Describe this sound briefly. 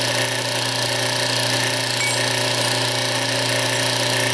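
Steady mechanical drone of a running machine: a hum with a high whine over it, unchanging in level and pitch.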